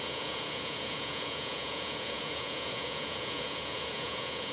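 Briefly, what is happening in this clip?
Steady cabin noise of a Yak-42 airliner in flight, heard from inside the cabin: the whistle of its three rear-mounted Lotarev D-36 turbofans over a constant rush of air, unchanging throughout.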